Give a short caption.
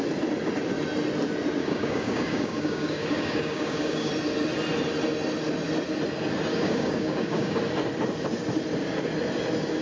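Freight train's covered hopper cars and tank cars rolling past close by: a steady, loud rumble and rattle of steel wheels on the rails, with faint steady ringing tones over it.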